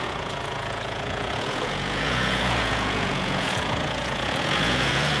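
Ford Ranger ute's engine working at low revs as it crawls over rocks on a steep track, its pitch rising and falling with the throttle, over a steady rushing noise, with one sharp knock about one and a half seconds in.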